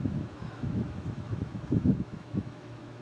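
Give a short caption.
Room tone with a steady ventilation hum, broken by soft, irregular rustles and bumps as the pages of a paperback are turned.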